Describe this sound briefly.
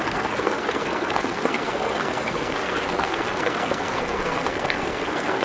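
Steady rushing water, like a flowing stream, running evenly without a break.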